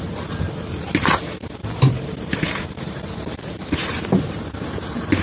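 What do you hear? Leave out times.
A metal spoon scooping flour out of a plastic mixing bowl, with faint scrapes and a few soft knocks against the bowl.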